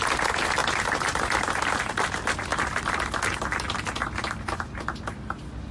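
Seated audience applauding, the clapping thinning out to a few last scattered claps and stopping about five seconds in.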